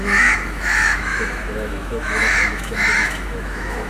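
A crow cawing about five times, short calls that come roughly in pairs.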